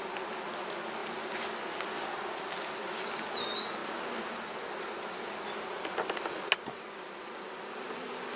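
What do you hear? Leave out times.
Honey bees buzzing around an opened hive: a steady, even hum.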